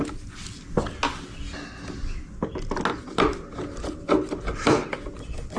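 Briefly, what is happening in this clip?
Screwdriver working screws out of a plastic scooter body.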